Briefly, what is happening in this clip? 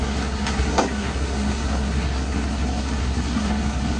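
Leach Sanicruiser rear-loader garbage truck running steadily while its container lift holds a steel dumpster tipped over the hopper, a constant engine and hydraulic drone. A few sharp metal knocks from the dumpster and packer stand out over it.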